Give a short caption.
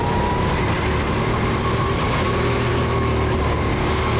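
Honda GX270 single-cylinder four-stroke engine of a SodiKart RT10 rental go-kart running under throttle on track, heard onboard. Its pitch climbs along the straights and drops for the corners.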